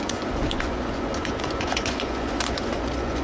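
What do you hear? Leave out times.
Paper die cuts handled and shuffled by hand: light rustling with scattered small clicks and crackles.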